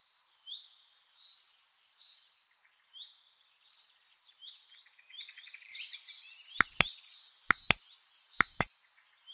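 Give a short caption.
Many small birds chirping and twittering, with quick trills overlapping one another throughout.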